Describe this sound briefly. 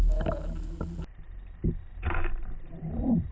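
Underwater sound picked up by a submerged camera: a constant low rumble of moving water with several sharp knocks.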